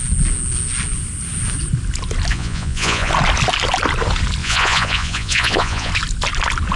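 Water splashing and sloshing irregularly, beginning about two and a half seconds in, over a steady low rumble; a thin high whine stops about one and a half seconds in.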